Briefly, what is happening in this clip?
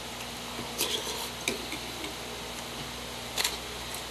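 Metal spoon clinking and scraping against a ceramic bowl of rice in water: a few sharp clicks and clatters.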